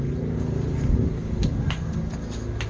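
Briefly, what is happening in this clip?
A steady low mechanical hum with a few sharp clicks and knocks scattered through it, as a phone is handled and carried.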